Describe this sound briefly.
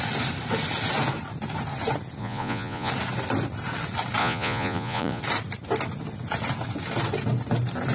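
Cardboard scraping and rubbing as a heavy boxed stand mixer is worked up out of its tight shipping carton, with scattered knocks and rustles throughout.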